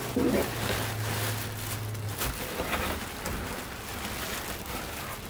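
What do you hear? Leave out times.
Plastic air-pillow packing and plastic wrapping crinkling and rustling as they are handled and pulled out of a cardboard box.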